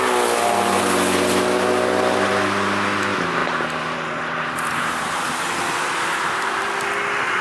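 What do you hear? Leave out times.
Several road cars driving hard through a racetrack corner one after another, engines revving up through the gears with each upshift dropping the note, over tyre noise.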